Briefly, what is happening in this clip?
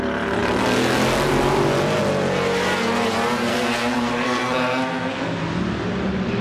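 V8-engined historic GT racing cars at full throttle passing one after another, the engine notes rising and falling as they go through the gears and sweep by.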